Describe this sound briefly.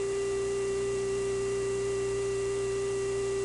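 Steady electrical hum on a helicopter's intercom audio: one low unchanging tone with faint higher tones above it, between radio calls.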